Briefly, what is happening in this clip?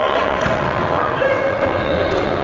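Basketballs bouncing repeatedly on a hardwood gym floor and off the rim and backboard during three-point shooting, as a run of sharp thuds that echo around the hall, with voices talking over them.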